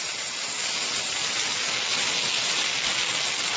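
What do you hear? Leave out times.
CNC laser cutting machine cutting sheet metal: a steady high hiss of assist gas blowing through the cutting nozzle.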